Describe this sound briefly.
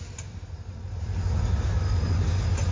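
Freight train passing.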